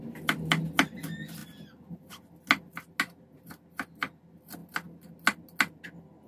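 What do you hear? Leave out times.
Chef's knife chopping a red onion on a wooden cutting board.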